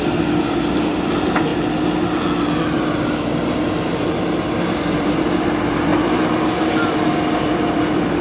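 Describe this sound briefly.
JCB 3DX Eco backhoe loader's diesel engine running steadily under digging load, with a constant drone and its hydraulics working the bucket.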